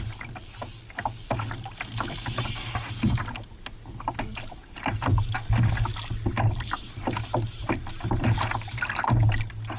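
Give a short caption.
Choppy water slapping against a kayak's hull, a string of irregular sharp knocks and splashes over a steady low rumble.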